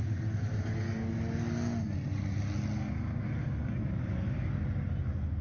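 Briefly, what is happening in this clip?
A pack of front-wheel-drive four-cylinder dirt track race cars running together, several engines revving up and down over one another with overlapping rising and falling pitches.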